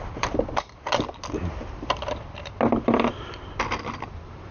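Bolt of a Lebel Model 1886/93 bolt-action rifle being worked just after a shot: a string of sharp metallic clicks and clacks.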